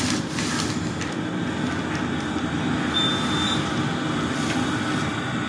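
Glass-walled elevator car travelling down its shaft: a steady low rumble of the ride. A short high beep sounds about two and a half seconds in.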